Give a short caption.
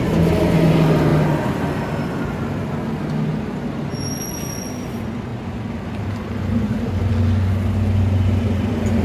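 City buses passing close by one after the other, their engines running with a steady low hum.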